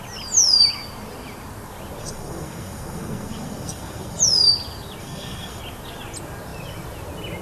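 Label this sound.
bird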